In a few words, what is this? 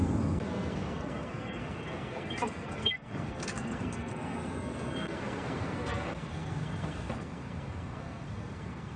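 vehicle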